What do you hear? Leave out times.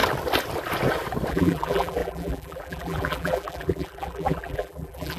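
Wind buffeting the microphone over a choppy sea, with waves splashing against the hull of a small outrigger boat in uneven gusts.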